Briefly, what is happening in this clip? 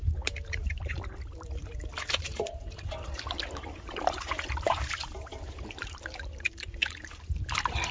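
Shallow floodwater splashing and sloshing in irregular bursts, over a steady low rumble.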